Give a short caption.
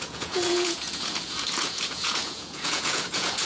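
A plastic snack bag crinkling and rustling irregularly as it is handled.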